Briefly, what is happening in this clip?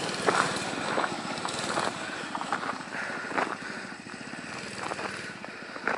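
A mini bike's small petrol engine running as the bike rides away, fading slowly.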